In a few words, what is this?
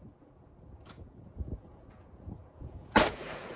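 gunshot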